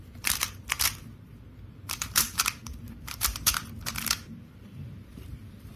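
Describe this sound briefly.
Plastic clacking of a Moyu Weilong GTS 2M speed cube's layers being turned by hand, in quick bursts of several turns with short pauses between.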